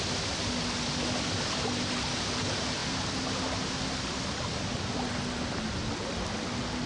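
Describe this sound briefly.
Steady rushing of a fast-flowing river current, with a faint low hum that comes and goes.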